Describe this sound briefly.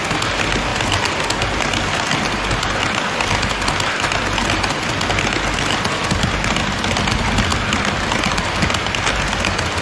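HO scale model trains running on Kato Unitrack: metal wheels click rapidly and continuously over the rail joints, with a rumbling whir from the cars and motors.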